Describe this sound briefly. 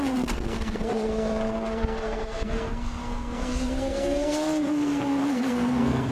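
Single-seater racing car engines at high revs, several cars' runs cut together, the note climbing and dropping through gear changes.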